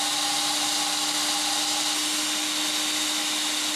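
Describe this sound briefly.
Ninja Coffee & Spice Grinder attachment on a Ninja blender motor base grinding whole coffee beans.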